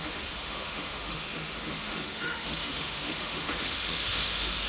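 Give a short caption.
Two small steam tank locomotives, LSWR Beattie well tank 30587 and Peckett "Rocket", double-heading a passenger train and working hard, with a steady steam exhaust and hiss over a low rumble.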